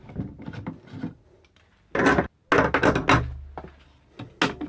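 Steel F-clamps being handled on a wooden workbench: faint rubbing at first, then a cluster of sharp metallic knocks and clatter about two seconds in, and one more knock near the end.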